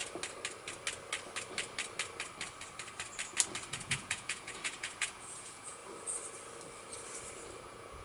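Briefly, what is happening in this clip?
Soft foam spouncer pounced lightly on paper through a stencil.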